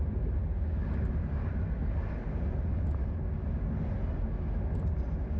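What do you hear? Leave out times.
Steady low wind rumble on the microphone of a camera carried on a moving bicycle.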